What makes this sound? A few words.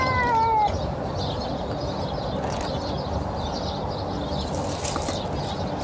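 cat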